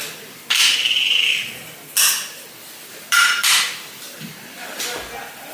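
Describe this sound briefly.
A film camera being handled at a table.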